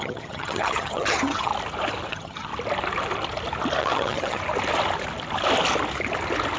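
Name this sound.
water lapping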